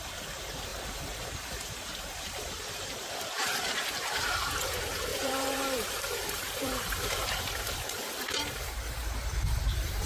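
A stream trickling steadily, with a few short cooing calls in the middle and one sharp knock about eight seconds in, followed by a low rumble.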